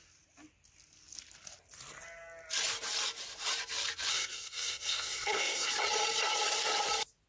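A hand rubbing and scraping the mud-caked bottom of a metal cooking pot, a dense rasping with the pot ringing faintly under it. It cuts off suddenly near the end.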